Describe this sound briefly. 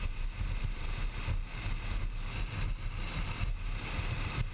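Performance powerboat running steadily at speed: a loud, constant engine drone mixed with a rush of wind and water noise.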